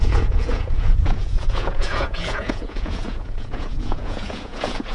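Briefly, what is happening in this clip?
Heavy tent canvas rustling and crinkling in quick, irregular handling noises as a flap is rolled up by hand, over a steady low rumble.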